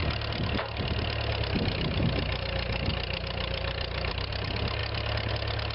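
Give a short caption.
Massey-Ferguson 85 tractor's Continental four-cylinder gas engine running as the tractor drives and works its loader.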